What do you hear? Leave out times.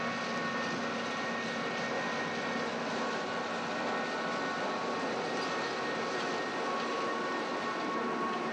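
John Deere 8820 combine's six-cylinder diesel and threshing machinery running steadily in a soybean field, a loud, even mechanical din.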